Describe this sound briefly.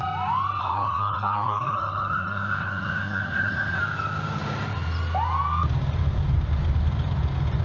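A played-back compilation of loud everyday noises. It opens with steady horn-like tones that change pitch a few times.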